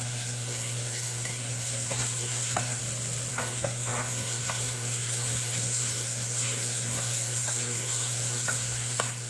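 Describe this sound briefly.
Kimchi and rice sizzling in a nonstick frying pan while a wooden spatula stirs and scrapes through it, with scattered light clicks of the spatula on the pan. A steady low hum runs underneath.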